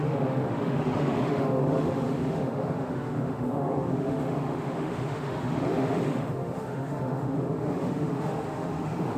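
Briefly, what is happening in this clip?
Long, sustained breaths blown close into a honeysuckle-bark tinder bundle holding a char cloth ember, coaxing the ember into flame, with short pauses between breaths. A steady low hum runs underneath.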